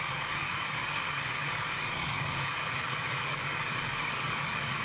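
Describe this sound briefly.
Onboard sound of a Yamaha YZF-R6 at road speed.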